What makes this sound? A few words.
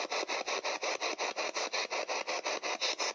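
radio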